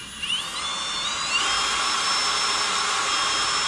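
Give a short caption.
Cordless power tool motor running under the trigger.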